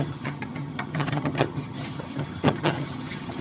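Plastic bottom panel of an ASUS ROG Strix Scar II gaming laptop being set onto the chassis and pressed down by hand, giving a run of irregular clicks and light knocks as its plastic retention clips snap into place.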